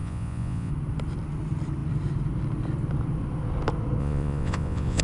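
Camera handling noise as the camera is moved and set down: a steady low rumble with a few sharp clicks and knocks, the loudest near the end.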